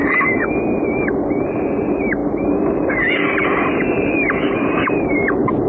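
Falcon chicks begging at the nest while a parent feeds them: a string of drawn-out, high calls, each up to about a second long and dropping in pitch at the end, over a steady low hum from the webcam.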